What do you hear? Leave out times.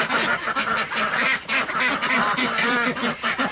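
A flock of domestic ducks quacking and honking nonstop in a dense, overlapping clamour, the sound of hungry ducks begging for food. Many short clicks run through it.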